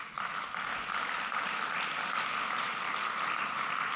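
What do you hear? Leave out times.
Audience applauding: dense, steady clapping from many hands, setting in at once after a speaker's applause line.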